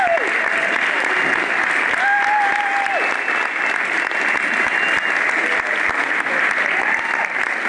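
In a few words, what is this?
audience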